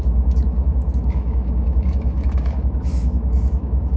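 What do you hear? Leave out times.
Steady low rumble of a car's cabin, with scattered small clicks and taps from eating and handling a drink cup.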